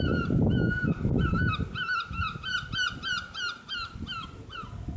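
A gull calling: a few drawn-out cries, then a quick series of shorter yelping notes about two or three a second, growing fainter near the end. A low rumble runs under the first couple of seconds.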